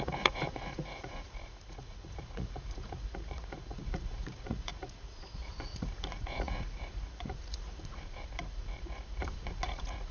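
Water lapping against a plastic pedal kayak's hull over a low wind rumble, with scattered knocks and clicks and a faint run of short high ticks a few times a second while a hooked fish is played on the rod.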